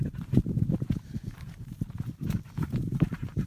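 A dog panting, with rapid, irregular footsteps on a rocky dirt trail.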